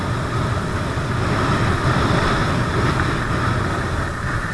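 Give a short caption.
Skis sliding on packed snow with wind rushing over a head-mounted camera during a downhill run.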